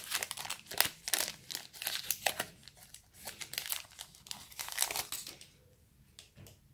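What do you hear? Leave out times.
Foil wrapper of a trading-card pack being cut with scissors and pulled open.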